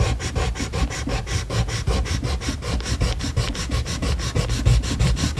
Sound effects > Objects / House appliances
Erasing a section of words